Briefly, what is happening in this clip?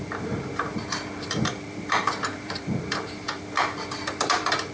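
Small ratcheting spanner clicking in irregular runs as it undoes a tiny screw holding a brake-line clip.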